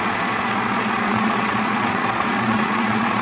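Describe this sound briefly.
Electric countertop jug blender running at a steady speed, blending chunks of lemon and ginger in warm water.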